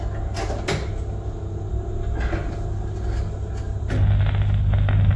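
Wurlitzer 1800 jukebox's record-changer mechanism working, with clicks and clunks as it loads a 45 rpm record. About three and a half seconds in, the stylus sets down and the lead-in groove crackles over a low steady hum from the amplifier.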